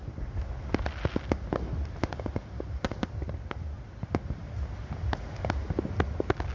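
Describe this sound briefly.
Fireworks display.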